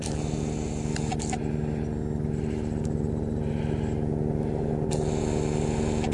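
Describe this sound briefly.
An engine running steadily, a low, even droning hum with no change in speed, with a few short stretches of high hiss over it.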